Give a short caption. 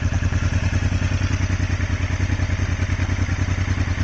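Honda Transalp V-twin motorcycle engines running through aftermarket silencers.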